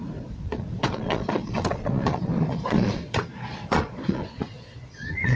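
Hard plastic engine-bay trim cover being fitted back over the front of the engine bay: a string of plastic knocks and clicks, the loudest about four seconds in. A bird chirps briefly near the end.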